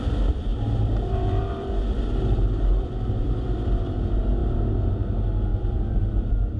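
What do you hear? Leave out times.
Dodge Hellcat Redeye's supercharged 6.2-litre HEMI V8 under hard driving, heard from inside the cabin, its pitch sweeping up and down several times as it accelerates and slows for corners over a steady low rumble.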